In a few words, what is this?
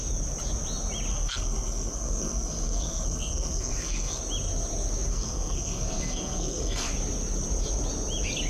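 insects and birds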